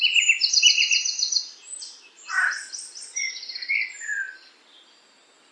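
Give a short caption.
Songbirds singing: fast, repeated high trills and chirps.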